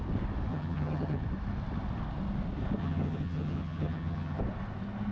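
Tiller-steered outboard motor running steadily with a low hum as a small skiff motors along, with wind buffeting the microphone.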